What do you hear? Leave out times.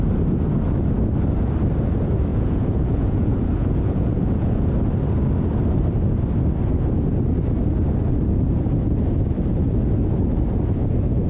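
Steady road noise of a car driving at speed: tyre rumble and wind, low and even, without changes.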